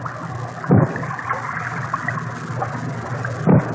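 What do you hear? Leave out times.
Male bullhead (miller's thumb) barking at the entrance of its nest cave, a courtship call to attract a female and deter rival males.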